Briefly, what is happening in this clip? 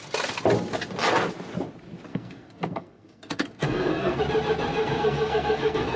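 Dodge pickup's 318 V8 with a one-barrel carburetor being cranked and struggling to start.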